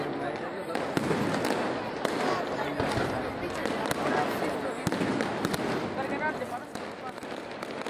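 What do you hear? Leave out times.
Aerial fireworks going off overhead in a rapid series of pops and crackles, over the continuous chatter of a large crowd.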